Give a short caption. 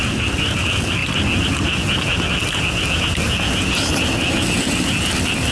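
A dense, steady chorus of calling animals, high-pitched and rapidly pulsing without a break.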